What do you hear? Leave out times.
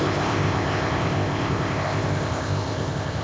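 Case IH 2388 combine running steadily.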